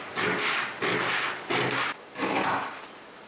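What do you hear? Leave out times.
Adhesive vinyl film and paper backing rustling and scraping against a wooden table and ruler as the film is marked and handled, in a quick run of short strokes.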